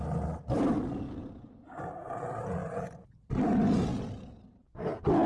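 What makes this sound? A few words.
tiger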